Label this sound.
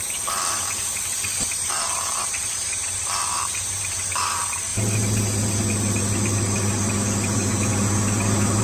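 insects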